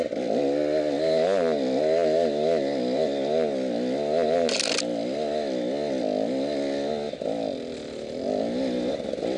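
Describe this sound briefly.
Enduro dirt bike engine revving up and down in quick bursts under load.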